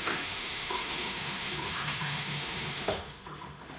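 Kitchen tap running steadily into a sink, shut off abruptly about three seconds in.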